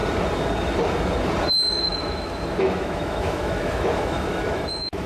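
Madrid Metro Line 10 train running loudly along the track through the station, with a thin high wheel squeal for under a second about two seconds in and again briefly near the end. The sound drops out for an instant shortly before the end.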